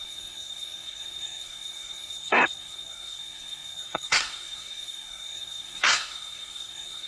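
Headset intercom and radio feed in a light aircraft's cockpit with no one talking: a faint steady high whine, broken by four short clicks and brief bursts of static, like a radio being keyed, spread through it.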